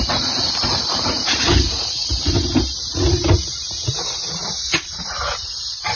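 Prairie rattlesnake rattling its tail in a steady high buzz while coiled in a defensive posture, the sign of an agitated, 'not happy' snake. A few low thumps and a sharp click about four and a half seconds in sound over it.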